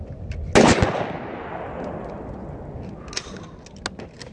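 A single shot from an AR-style rifle fired through a scope being zeroed, about a second in, its report echoing and dying away over the next second. A few small sharp clicks follow near the end.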